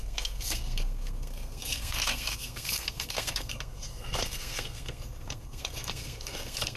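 A folded paper instruction leaflet being unfolded and handled, crinkling and rustling in a run of short bursts that stop about six and a half seconds in. A low steady hum runs underneath.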